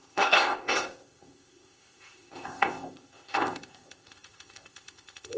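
Steel F-clamps and an ash workpiece being handled and fitted into a plywood jig: a quick cluster of knocks about half a second in, two more single knocks later, then a clamp's metal bar ringing briefly near the end.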